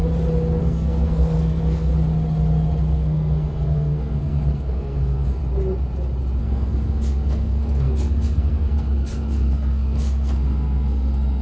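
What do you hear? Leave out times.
Interior of a 2007 Orion VII diesel-electric hybrid bus under way.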